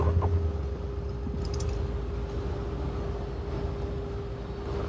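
Off-road vehicle engine running low and steady at crawling speed, with a steady whine held over the rumble.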